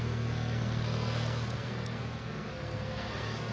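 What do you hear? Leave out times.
Caterpillar 355 telehandler's diesel engine running steadily while its hydraulics lower and retract the telescopic boom.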